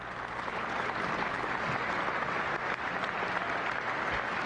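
Crowd applauding, swelling over the first second and then holding steady.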